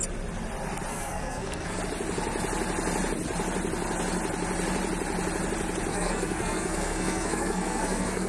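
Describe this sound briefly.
Vehicle engine running as it drives slowly over a rough, rocky dirt track, with many sharp clicks and rattles from the jolting ride.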